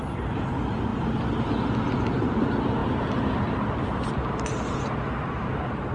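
Road traffic: a steady rumble of cars, swelling a little between about one and a half and three and a half seconds in.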